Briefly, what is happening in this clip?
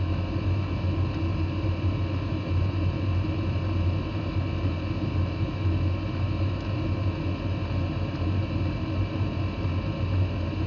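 First-generation Eberspacher Airtronic diesel air heater running through its slow start-up ramp. Steady fan and burner noise over a low hum.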